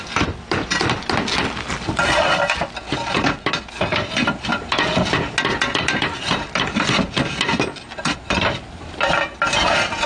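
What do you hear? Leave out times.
S-profile roof tiles clinking and knocking against each other as they are set in place on the battens, with sharp hammer taps among them. The clicks come in quick irregular runs, some ringing briefly.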